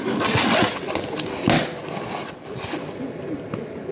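Small plastic multi-pin wire connector and its leads handled close to the microphone: rustling and light clicks, with one sharp click a little under two seconds in.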